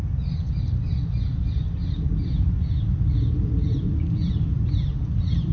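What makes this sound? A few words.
bird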